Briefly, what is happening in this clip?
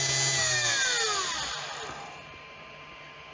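The CNC 3018 Pro's spindle motor runs at speed with a steady whine.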